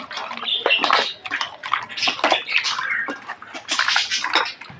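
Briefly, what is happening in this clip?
Hand mixing raw chicken pieces into a yogurt marinade in a stainless steel bowl: irregular wet squelches and light clicks against the bowl.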